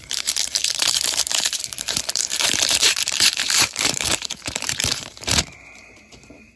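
Plastic wrapper of a retail sports card pack crinkling and tearing as it is ripped open: a dense crackle lasting about five and a half seconds, stopping near the end.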